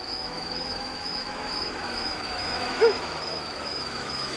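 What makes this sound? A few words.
rain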